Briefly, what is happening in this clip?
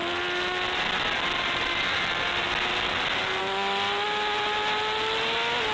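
Sport motorcycle engine heard on board at speed.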